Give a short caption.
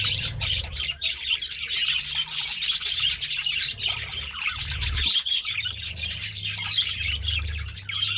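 Budgerigars chirping, chattering and squawking without pause, several calls overlapping, over a steady low hum.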